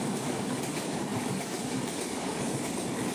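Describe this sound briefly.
Humsafar Express passenger coaches behind a WAP-7 electric locomotive rushing past at speed. The wheels clatter over the rail joints in a rapid, steady clickety-clack.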